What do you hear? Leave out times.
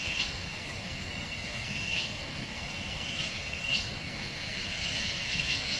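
Forest insect chorus.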